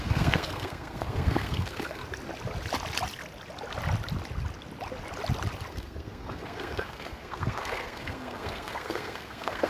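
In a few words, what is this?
wind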